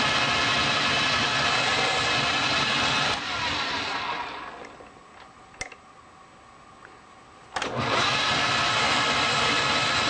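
Clausing metal lathe running under power with a steady whine, switched off about three seconds in and spinning down to a stop. After a single click in the pause, it starts up again about seven seconds in, runs for about three seconds, then is switched off and spins down again.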